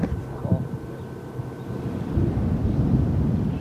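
Wind buffeting an outdoor microphone: a low rumble that swells about halfway through, with a few faint voice-like sounds in the first second.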